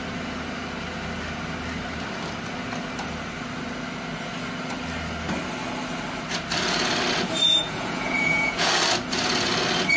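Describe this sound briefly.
Large-format inkjet printer running a test print: a steady machine hum.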